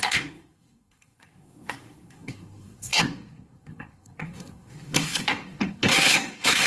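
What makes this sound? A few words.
ratchet wrench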